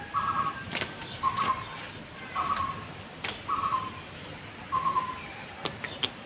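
A bird calling a short, even note over and over, about once a second, with a few sharp clicks between the calls.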